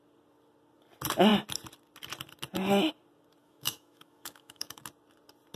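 Plastic Rubik's cube pieces clicking and clattering as they are handled and pulled apart, with two louder squeaky, rattling bursts about one and two and a half seconds in, over a faint steady hum.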